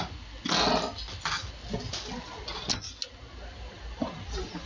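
Cardboard trading-card box handled on a cloth-covered tabletop: a short rustling scrape about a second in, then two sharp clicks a fraction of a second apart about three seconds in.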